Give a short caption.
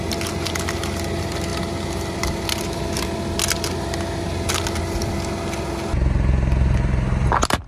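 A car engine running steadily as the car's tyre rolls over plastic toys and a camera tripod, crushing them. There are three spells of sharp cracking and snapping.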